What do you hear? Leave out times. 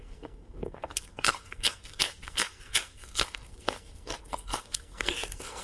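Close-miked biting and chewing of tender beef rib meat: a dense, continuous run of wet mouth clicks.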